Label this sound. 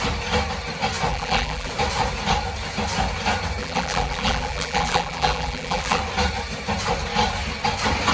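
machinery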